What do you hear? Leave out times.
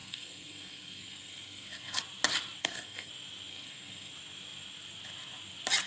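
A metal spoon scraping and knocking against a pan and a small steel bowl as thick chutney is scooped out. The clinks and taps come in three short clusters.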